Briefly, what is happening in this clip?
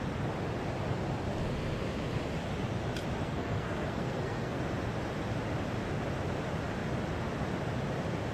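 Steady rush of river water pouring over a low concrete weir.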